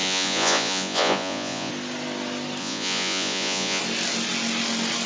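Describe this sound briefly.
Sheet-metal cover and rail of a colour laser copier being handled.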